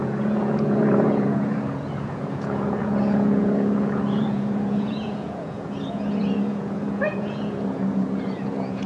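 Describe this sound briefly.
A distant engine droning steadily, its pitch shifting slowly.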